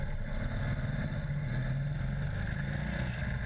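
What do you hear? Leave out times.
Police motorcycle engine running, heard close from a camera mounted low on the bike.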